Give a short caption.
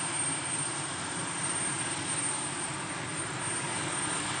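Airbus AS332 Super Puma helicopter's twin turboshaft engines running on the ground with the rotors turning: a steady turbine whine over a rushing rotor noise.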